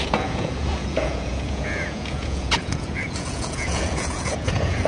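Light clicks and knocks as a spin-on diesel filter canister is handled and set onto its engine mount, over a steady low hum, with a few short bird calls.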